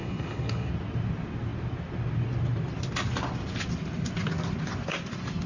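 Sharp clicks and knocks of plastic PPR pipe fittings being handled and fitted, a couple a little past the midpoint and a louder one near the end, over a steady low hum.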